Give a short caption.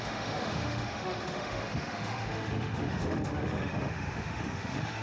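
Heavy four-axle dump truck's diesel engine running steadily as the truck crawls slowly over uneven ground.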